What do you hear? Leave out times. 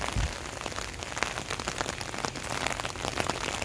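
Steady rain falling on a wet paved path and grass: an even hiss full of fine drop ticks, with a few louder single taps.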